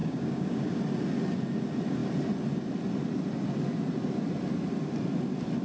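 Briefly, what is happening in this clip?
Boeing 757's twin jet engines at takeoff thrust, heard inside the cabin over the wing.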